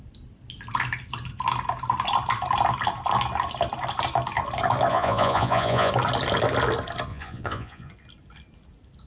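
Water pouring in a thin stream from the spout of a small Yixing clay teapot into a glass pitcher. It starts about half a second in, runs steadily, and tapers off to a trickle about seven and a half seconds in as the pot drains.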